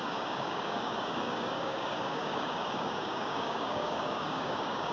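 Heavy rain making a steady rushing noise, heard from inside a large building.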